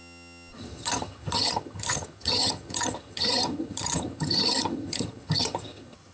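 Black rotary-dial desk telephone being dialled: the dial is turned and ratchets back, digit after digit, in a run of short whirring bursts about twice a second, starting about half a second in.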